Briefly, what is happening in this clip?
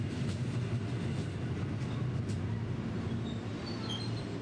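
A Series 205 electric commuter train pulling into the platform and slowing.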